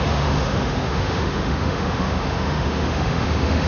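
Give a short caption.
City buses and cars driving past on a busy road.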